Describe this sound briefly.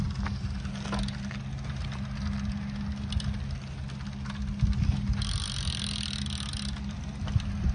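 Small kids' pedal bike rolling on asphalt under a steady low hum.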